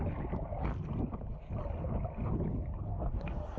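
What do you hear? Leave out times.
Water sloshing and bubbling around a swimmer's body and arm strokes, heard muffled through an action camera held under the surface.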